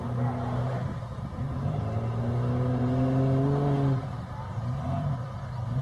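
Truck engine revving under load, its note climbing slowly for a couple of seconds and then falling away about two-thirds of the way through.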